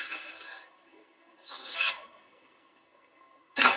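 Turning tool cutting a spinning wooden pepper-mill blank on a lathe: a hissing cut that fades out within the first second, a second short cut about two seconds in, then two sharp knocks near the end.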